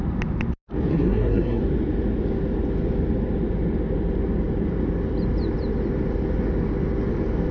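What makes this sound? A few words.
machinery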